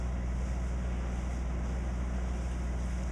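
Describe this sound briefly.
Fire engine running steadily at idle.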